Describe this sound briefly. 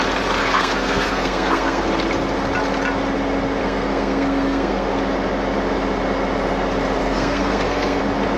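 Pickup truck engine running steadily with a constant hum, under a loud even noise.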